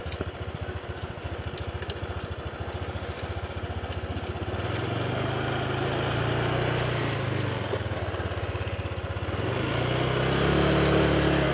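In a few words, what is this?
scooter engine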